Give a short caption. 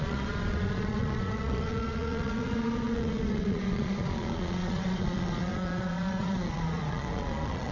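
Rotax Max Evo 125cc single-cylinder two-stroke kart engine heard onboard at racing speed, its pitch rising as it revs out along the straights and falling back as it slows for the corners, several times over.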